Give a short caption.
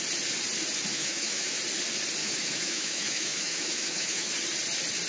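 Shallow stream flowing over pebbles and stones: a steady, even rush of running water.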